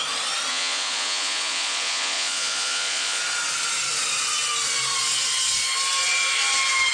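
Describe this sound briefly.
A few faint knocks.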